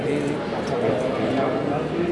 Sevilla, Provinz Sevilla, Spanien - Sevilla - Basilica de la Macarena - white night
Inside the Basilica de la Macarena during the white night. The sound of people inside the Basilica talking.
international city sounds - topographic field recordings and social ambiences